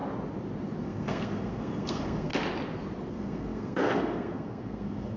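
A baseball smacking into leather gloves, about five sharp pops with the loudest about three and a half seconds in, each echoing in a large indoor hall.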